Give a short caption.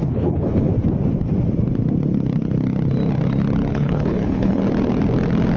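Motorcycle riding at road speed: the engine hums under loud wind rushing and buffeting on the microphone.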